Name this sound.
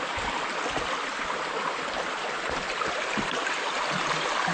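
brook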